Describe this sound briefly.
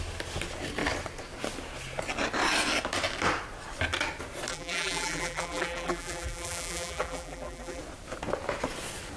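A cardboard collectible-figure box being handled and opened by hand: scattered sharp clicks, taps and scraping of the card flaps, with short rustling stretches.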